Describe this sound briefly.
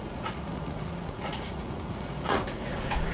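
Handling noise from marking lines on a leather beaver tail grip on a bow handle.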